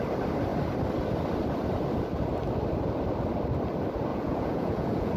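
Ocean waves breaking offshore and washing up a sandy, pebble-edged beach: a steady rush of surf with no distinct single breaks.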